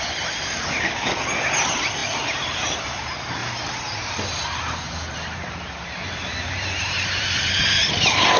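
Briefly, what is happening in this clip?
Several radio-controlled truggies racing on a dirt track, their motors whining and rising and falling in pitch as they accelerate and slow through the corners.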